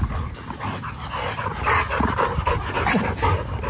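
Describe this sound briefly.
XL American Bully dogs and puppies play-wrestling on grass: panting, scuffling and short dog noises, uneven in loudness.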